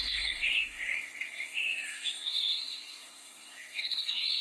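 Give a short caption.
A small songbird chirping and twittering in short phrases.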